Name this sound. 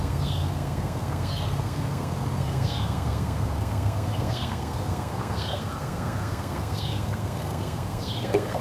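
animal call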